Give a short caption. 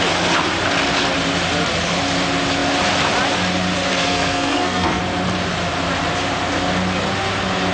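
High-reach demolition excavator running as its long boom works at a concrete building, the engine note shifting up and down as the load changes, over a steady din of machinery.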